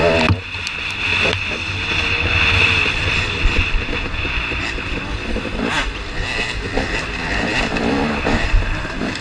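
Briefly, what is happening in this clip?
KTM 250 XC-W two-stroke dirt bike engine revving up and down continually as it is ridden over a rough trail, heard onboard, with a few sharp knocks from bumps.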